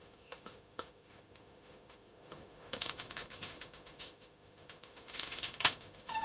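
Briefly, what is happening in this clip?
Wire balloon whisk beating batter in a stainless steel bowl, its tines clicking against the metal now and then.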